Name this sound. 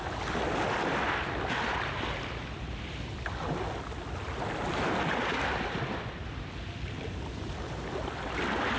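sea waves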